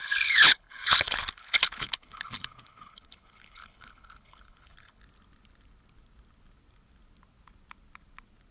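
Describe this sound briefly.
Handling noise of a Water Wolf underwater fishing camera hanging on its line: knocks, scrapes and rattles against the boat's metal deck and rail.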